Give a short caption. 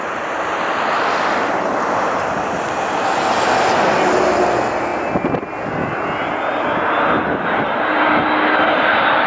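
Airbus A300-600R freighter's twin turbofan engines passing low overhead on landing approach: a building rush of jet noise.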